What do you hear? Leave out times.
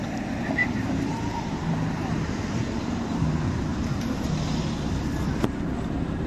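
A car's engine running at low speed as the car rolls slowly away, over a steady wash of outdoor noise.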